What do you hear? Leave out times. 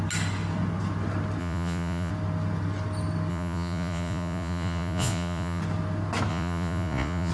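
Steady low machinery hum with a faint held tone above it, broken by a few sharp metallic knocks.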